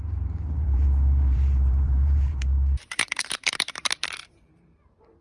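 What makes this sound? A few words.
aerosol can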